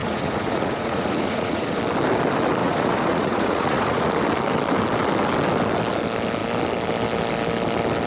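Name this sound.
aircraft engine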